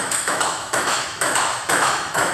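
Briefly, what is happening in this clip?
Table tennis balls clicking off paddles and tables in quick, irregular succession from rallies on several tables.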